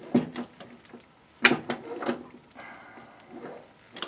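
Ratchet wrench and steel suspension parts of a 1974 Plymouth Duster's front end: a few separate sharp metal knocks and clinks, then a quick run of ratchet clicks near the end, as the steering arm is bolted onto the front spindle.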